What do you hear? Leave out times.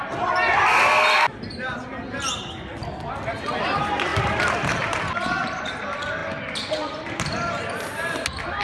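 Live basketball game sound in a gymnasium: a basketball dribbled on the hardwood court among running players, over the steady chatter and calls of spectators' voices.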